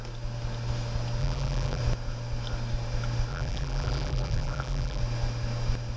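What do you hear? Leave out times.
Steady low hum over an even hiss, with a few faint ticks.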